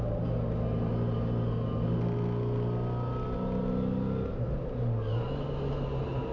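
MGB race car's B-series four-cylinder engine running hard at high revs, heard from inside the cockpit. The engine note dips briefly about four and a half seconds in, then picks back up.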